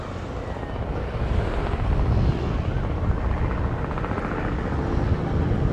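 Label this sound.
helicopter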